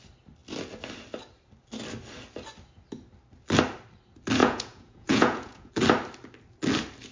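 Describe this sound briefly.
Chef's knife cutting through a red onion and striking the cutting board in separate strokes.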